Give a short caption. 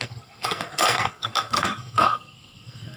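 Stiff clear plastic lure packaging being handled and opened by hand.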